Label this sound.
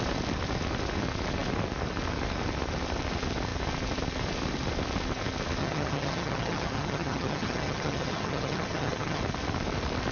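drone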